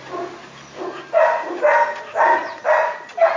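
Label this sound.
dog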